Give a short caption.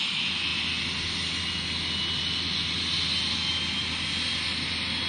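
Medical helicopter's turbine engine and main rotor spinning up on the ground before takeoff, growing steadily louder with a rising whine.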